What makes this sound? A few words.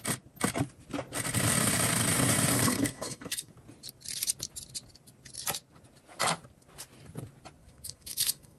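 sewing machine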